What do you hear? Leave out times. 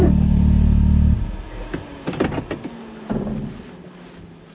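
Side-by-side UTV engine running with its pitch dropping.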